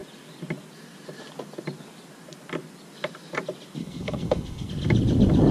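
Small irregular metallic clicks of a wrench turning nuts on an outrigger mounting bracket. From about four seconds in, a loud low rushing of wind buffeting the microphone swells up and covers them.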